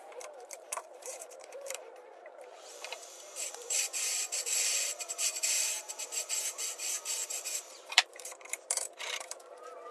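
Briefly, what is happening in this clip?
A turning tool cutting into spinning purpleheart on a Laguna Revo 15/24 wood lathe, parting the ornament off at the chuck end.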